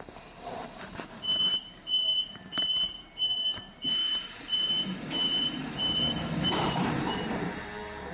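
Train door-closing warning beeper, about ten evenly spaced high beeps, then a loud bang about six and a half seconds in as the door shuts.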